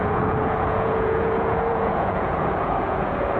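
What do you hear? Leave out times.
Jet airliner engines running loud and close, a steady noise with a faint whine.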